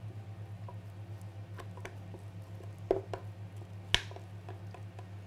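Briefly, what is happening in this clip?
Thick, sticky blended mixture being scraped and shaken out of an Optimum 9400 blender jug into a plastic bowl with a spatula: soft squishing and scraping.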